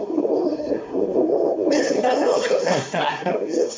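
A man laughing hard in breathy, cough-like bursts, growing louder about halfway through.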